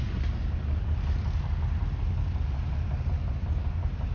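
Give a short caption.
Valtra T150's 6.6-litre six-cylinder diesel engine idling steadily, a low even rumble.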